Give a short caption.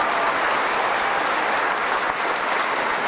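An audience applauding at the close of a speech: a long, steady round of clapping.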